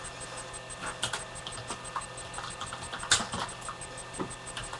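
Irregular clicking of typing on a computer keyboard, with one sharper click about three seconds in.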